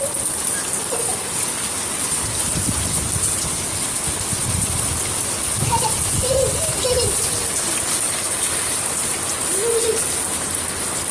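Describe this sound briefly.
Steady rain falling on a flat concrete rooftop: an even, dense hiss of drops hitting the wet surface.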